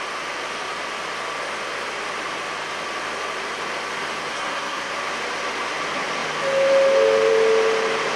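Leyland Pacer railbus running steadily as it approaches, with a two-note horn, a higher note then a lower one, sounding about six and a half seconds in.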